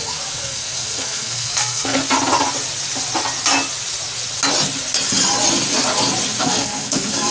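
Sliced onions sizzling in hot oil in a metal kadai, frying towards golden, while a metal ladle stirs them. From about one and a half seconds in, the ladle scrapes and knocks against the pan several times over the steady hiss.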